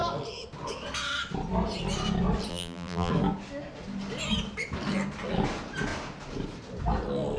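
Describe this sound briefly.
Piglet squealing loudly and repeatedly while being caught and held by hand.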